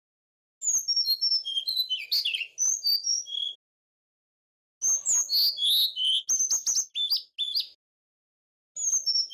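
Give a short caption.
Male brown-chested jungle flycatcher singing.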